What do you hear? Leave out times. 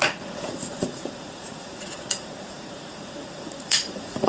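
Cable plugs being pushed into the ports of a single-board computer's circuit board, making scattered light clicks and taps at an irregular pace.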